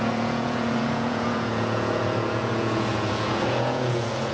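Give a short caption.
Big engines of lifted mega mud trucks revving hard as they churn through deep mud, the engine pitch swinging up and down.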